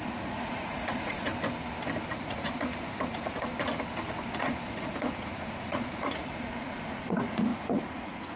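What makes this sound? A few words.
computer case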